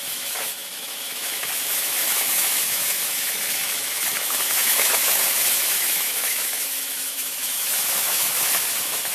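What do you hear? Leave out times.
Dyson ball upright vacuum running and sucking up a pile of crunchy, glittery debris. A steady motor hum sits under a rattling, crackling rush of bits going up the hose, which swells and dips with each push and pull.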